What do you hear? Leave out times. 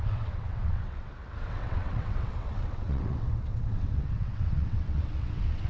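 Wind rumbling on the microphone of a moving bicycle, with the steady noise of road traffic running alongside.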